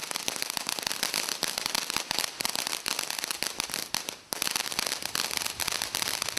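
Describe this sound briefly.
TNT Little Miss firework fountain burning: a loud, continuous hiss thick with rapid crackles as it sprays sparks.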